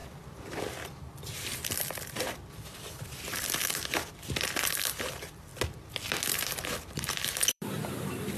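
Hands squeezing, kneading and pulling apart a thick white slime, which crackles, tears and pops under the fingers. The crackles grow denser and louder in the second half. They stop suddenly near the end, giving way to a quieter steady hiss.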